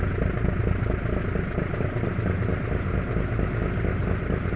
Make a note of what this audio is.
Sound effects > Other mechanisms, engines, machines
250827 105648 PH Ferryboat engine
Ferryboat engine at cruise speed. (Take 1) Recorded between Calapan city and Batangas city (Philippines), in August 2025, with a Zoom H5studio (built-in XY microphones). Fade in/out applied in Audacity.
motor, noise, mechanism, boat, machinery, ferry, motorboat, atmosphere, engine, seaman, seamen, ferryboat, field-recording, ambience, noisy, diesel, tanker, container-ship, machine, Philippines, ship, loud